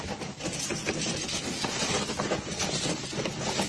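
A dog thrashing and scrabbling in a plastic paddling pool, a dense, rough, crackling noise that cuts off abruptly just before the end.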